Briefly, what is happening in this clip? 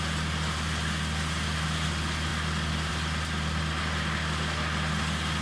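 Diesel-engined disc-type wood chipper running steadily at constant speed while leafy branches are fed through it: a steady engine drone with a constant higher hum over it, with no change in load.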